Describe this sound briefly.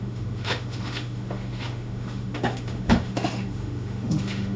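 Light clinks and knocks of kitchenware.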